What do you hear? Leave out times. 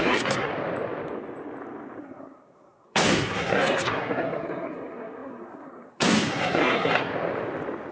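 Four rifle shots.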